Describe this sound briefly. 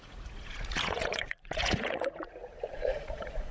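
Splashing as a swimmer and her action camera go under the water of a swimming pool.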